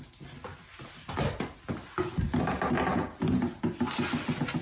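Rummaging through slime ingredients: plastic containers and packets clattering and rustling in a busy run of short knocks that starts about a second in.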